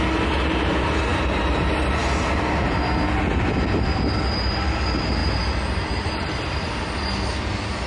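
Double-stack intermodal container train rolling past on well cars: a steady rumble of steel wheels on rail, with a faint high wheel squeal near the middle. The sound slowly fades.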